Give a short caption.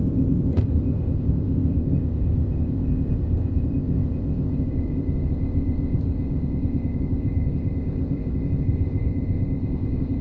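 Airbus A319-115's CFM56 jet engines and airflow heard from inside the cabin during the climb after takeoff: a loud, steady roar with a low hum and a faint high whine.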